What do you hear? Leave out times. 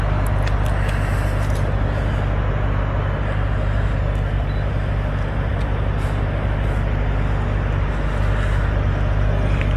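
Car engine idling, a steady low rumble.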